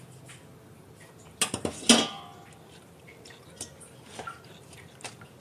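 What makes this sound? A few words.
steel bowl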